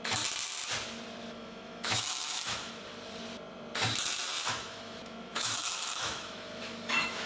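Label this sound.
welder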